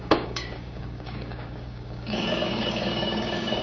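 A kitchen timer's bell rings for about a second and a half, starting a little past halfway and stopping near the end. It is the signal to check the rice. A single sharp knock comes about a third of a second in.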